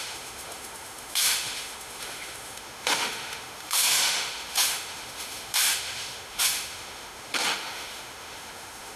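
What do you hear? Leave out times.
About a dozen sharp cracks and slaps at uneven intervals, each with a short ring-out, from precision rifle drill: gloved hands slapping the stocks of bayonet-fixed M1 Garand rifles, and rifle butts and heels striking the pavement.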